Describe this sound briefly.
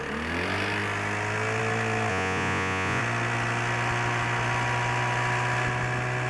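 Veterok-12 two-stroke outboard motor running at low speed.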